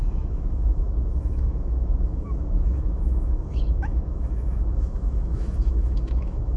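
A couple of short, faint puppy squeaks over a steady low rumble.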